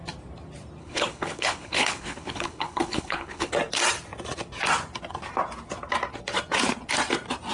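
Scissors cutting through a thin plastic water bottle: a run of sharp, irregular snips and crackles of the plastic, starting about a second in.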